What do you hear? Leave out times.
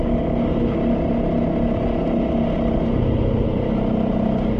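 Yamaha 450 motorcycle's single-cylinder engine running at a steady cruise.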